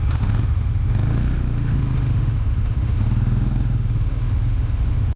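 Benelli Imperiale 400's single-cylinder engine running as the motorcycle moves off slowly in stop-and-go traffic. The sound cuts off abruptly near the end.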